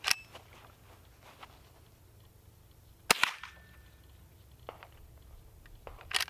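Two sharp cracks of a Henry H001 lever-action rifle firing .22 LR, about three seconds apart, the first followed by a brief ring of a steel target being hit. A couple of metallic handling clicks come right at the start.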